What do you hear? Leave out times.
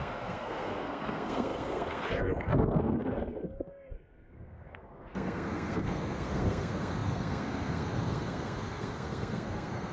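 Whitewater rapids rushing and splashing around a kayak, with wind buffeting the action camera's microphone.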